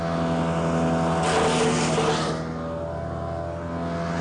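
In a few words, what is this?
wood chipper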